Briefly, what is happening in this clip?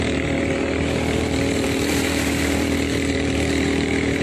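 An engine running steadily at an even pitch.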